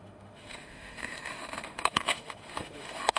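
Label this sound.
handling noise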